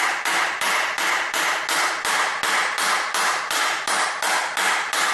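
Hammer striking the screen of an iPhone 5S fitted with a Neon Tuff impact-proof screen protector: about eighteen sharp strikes at an even pace of roughly three a second, each with a short ringing tail, in an impact test of the protector.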